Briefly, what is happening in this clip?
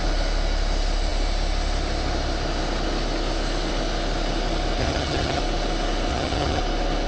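Heavy diesel truck engine idling steadily with a low rumble, while the stuck dump truck is winched slowly forward out of deep mud.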